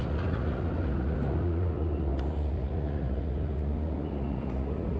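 Chairlift machinery running with a steady low mechanical hum.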